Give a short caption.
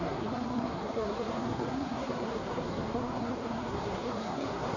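Steady roar of heavy surf breaking and washing ashore, with wind.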